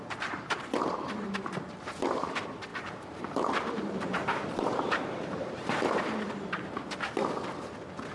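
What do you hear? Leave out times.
Tennis balls struck back and forth with rackets in a long baseline rally on a clay court.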